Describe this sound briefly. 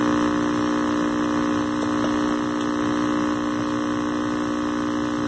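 A 1973 Toshiba C321 hybrid tube/transistor colour TV, switched on, giving a steady mains hum with a buzz of evenly spaced overtones.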